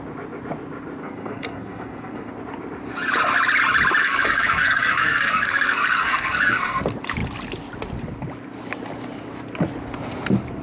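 Spinning reel being cranked for about four seconds, a fast whir of its gears as the line is reeled in. A few light knocks come before and after it.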